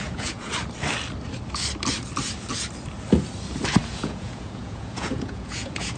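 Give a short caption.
Hand trigger spray bottle spritzing slip solution onto paint protection film: a quick run of short hissing sprays, thinning out later, with a few soft knocks from handling.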